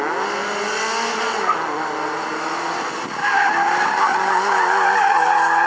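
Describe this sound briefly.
Fiat Seicento's engine revving hard through the gears and backing off over and over.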